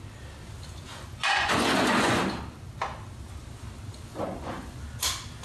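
Handling noises from working the lower unit onto a 1963 Johnson outboard: a sudden scraping clatter about a second in that lasts about a second, then a few sharp clicks near the end.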